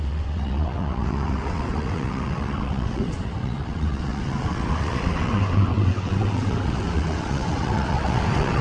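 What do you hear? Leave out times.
Road traffic: cars and SUVs driving past close by, a steady wash of tyre and engine noise that swells as each vehicle goes by.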